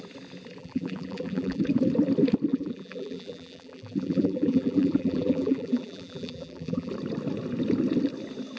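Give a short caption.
A scuba diver breathing through a regulator, heard underwater.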